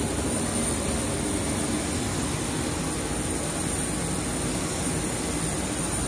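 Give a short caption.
Steady jet-turbine noise from a parked Airbus A318.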